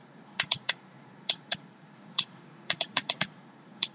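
About a dozen sharp computer-keyboard keystrokes at uneven spacing, some in quick runs of two to five, as keys are pressed to scroll through a document.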